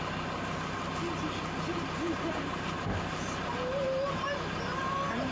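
A steady low mechanical hum under faint voices, with a single thump about three seconds in.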